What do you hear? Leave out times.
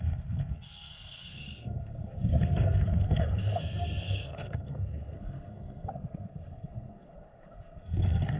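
Scuba diver breathing through a regulator underwater: four long bursts of exhaled bubbles rumbling, with a short hiss of the regulator between them on each inhale.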